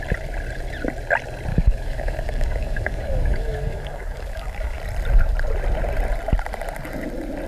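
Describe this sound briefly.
Underwater sound: a steady wash of water with bubbling, sharp clicks now and then, and faint gliding whistle-like sounds, fitting wild dolphins vocalising close to the camera.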